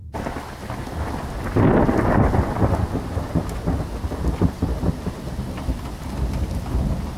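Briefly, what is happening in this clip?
Rain falling steadily.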